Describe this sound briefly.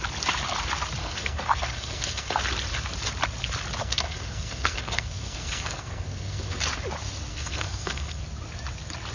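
Footsteps of people walking through tall grass, with irregular swishing and rustling of the stalks, over a steady low rumble.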